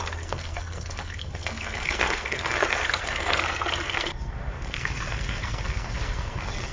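Water running and trickling, louder for a couple of seconds, then cut off abruptly about halfway through before carrying on.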